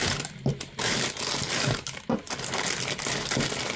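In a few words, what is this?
plastic bag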